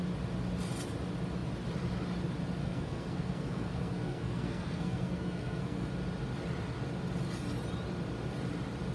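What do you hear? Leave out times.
Steady machinery drone of a ship's engine room, a low hum holding several pitches, with the hiss of a gas brazing torch as a leak in an air-conditioning compressor is silver-brazed. A few faint ticks.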